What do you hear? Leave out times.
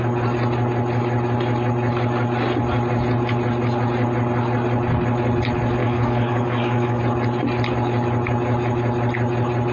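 A person eating apple and fries: scattered sharp clicks and crunches of biting and chewing over a steady low hum.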